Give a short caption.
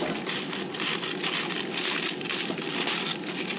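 Eggs being cracked into a frying pan on a camp stove.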